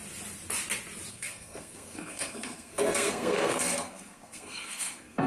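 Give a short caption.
Kitchen utensils and dishes being handled.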